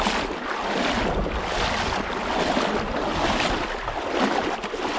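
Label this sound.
wading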